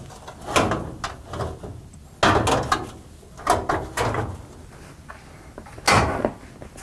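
Dryer front bulkhead being lifted over the drum lip and hung on its top screws: a series of clunks, rattles and scrapes of panel against cabinet, with one sharp knock near the end as it seats.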